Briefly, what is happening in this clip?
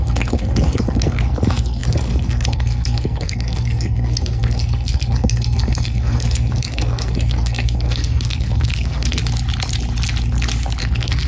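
French bulldog puppies lapping and smacking soft weaning mush from a stainless steel pan: a continuous wet patter of many small licks and slurps.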